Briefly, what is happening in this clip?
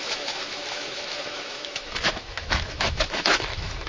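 Hand food preparation: water trickling and splashing as rice is rinsed in a bamboo basket, and a cleaver cutting cabbage, with many scattered clicks and knocks over a steady hiss.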